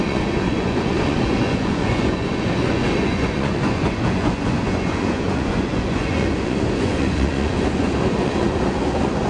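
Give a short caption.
Freight cars of a mixed freight train (covered hoppers, a boxcar, tank cars) rolling steadily past: steel wheels rumbling and clattering over the rails, with a few sharp clanks.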